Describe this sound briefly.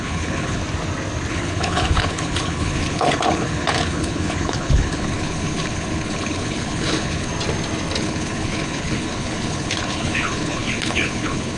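Pot of goat leg broth bubbling steadily at a boil on a gas burner, with a few sharp knocks.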